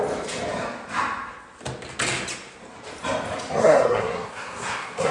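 A dog barking repeatedly, about five loud barks a second or so apart.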